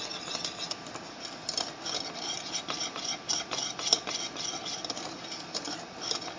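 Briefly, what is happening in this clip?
Wire whisk stirring a thickening cream sauce in a metal saucepan, its wires ticking and scraping against the pan in a rapid, irregular run of light clicks.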